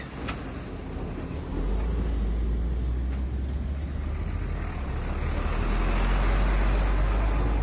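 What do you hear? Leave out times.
Heavy diesel engine of large earthmoving machinery running hard, its pitch rising and falling as it works.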